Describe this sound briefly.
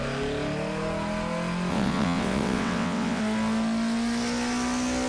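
Toyota 4A-GE twin-cam four-cylinder, breathing through individual throttle bodies with 3D-printed velocity stacks, doing a dyno power run.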